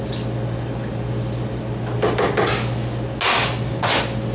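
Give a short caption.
A large spoon knocking against a pot and kitchen utensils clattering a few times, over a steady low hum.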